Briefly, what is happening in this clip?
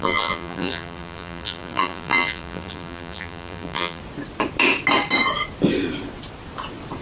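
Metal cutlery clinking against a ceramic plate and a glass bowl during a meal: a dozen or so scattered light clinks.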